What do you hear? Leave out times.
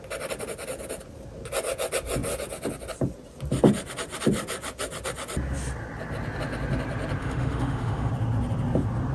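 Pencil scratching on sketchbook paper in quick, short shading strokes that come in irregular runs.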